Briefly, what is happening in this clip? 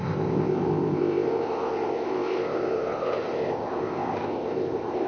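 Formula Offroad competition car's engine revving hard under full load up a steep sand slope.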